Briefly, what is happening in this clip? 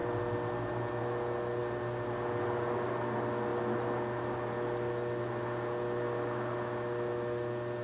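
Electric potter's wheel motor running with a steady hum, several constant tones held over a faint noise.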